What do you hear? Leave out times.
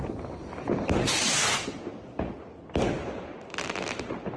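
Small fireworks rockets.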